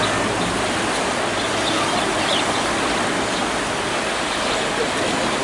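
Steady rushing noise of wind and choppy sea water, with a few faint high chirps.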